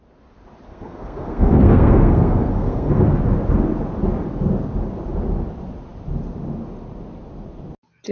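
A thunderclap: a low rumble swells in, a sharp crack comes just under two seconds in, and a long rolling rumble then fades away.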